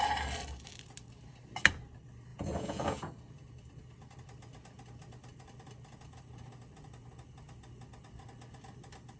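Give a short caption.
Kitchen handling noises at a stovetop cast-iron skillet over a steady low hum.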